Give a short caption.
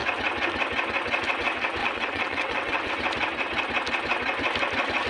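Small boat engine of an outrigger fishing boat idling steadily with a rapid, even pulsing beat.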